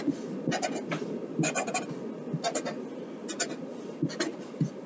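Black Sharpie permanent marker scratching faintly on paper in short quick strokes, often two at a time, as small fur marks are drawn.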